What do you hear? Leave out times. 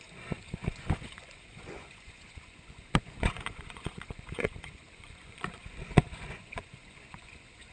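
Water splashing and sloshing in a landing net held in a river while a hooked fish is handled, with irregular knocks from the handling.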